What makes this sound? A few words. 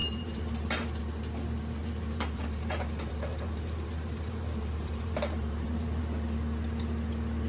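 arc welding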